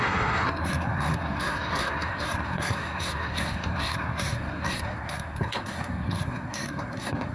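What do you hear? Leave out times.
Hand-tool work on a truck's front suspension: small metal clicks and knocks as the lower ball joint's bolts are fitted.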